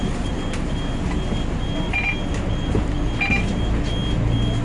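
Volvo DM3500 bus's diesel engine running, heard from inside the passenger cabin as a steady low drone that settles into a steadier hum near the end. A short high beep repeats about twice a second over it.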